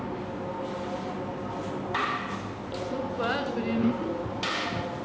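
Steady room hum of a restaurant dining room, with a short low voice sound near the middle and two brief sharp noises about two and a half and four and a half seconds in.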